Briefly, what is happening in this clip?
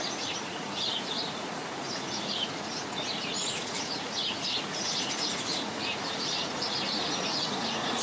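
European goldfinches chattering: a continuous, busy twittering of high, quick notes, over the steady hiss of light rain.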